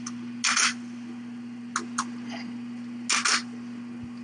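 Camera shutter firing twice, each shot a quick double click, about two and a half seconds apart, as photos of the kittens are taken. A steady low hum runs underneath.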